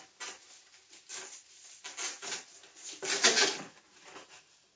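Rustling and scraping of box packaging as a carburetor is pulled out of it, in irregular bursts with the loudest rustle about three and a half seconds in.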